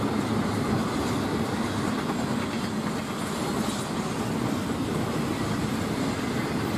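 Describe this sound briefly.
Intermodal freight train of double-stack container well cars and trailer-carrying flatcars rolling past: a steady rumble of steel wheels on rail, with wheels clicking over rail joints.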